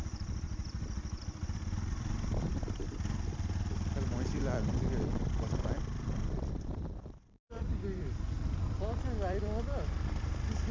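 Motorcycle being ridden on a rough dirt road, its engine and wind rumbling heavily at the helmet-mounted microphone. The sound cuts out abruptly for a moment about seven seconds in, then the rumble resumes.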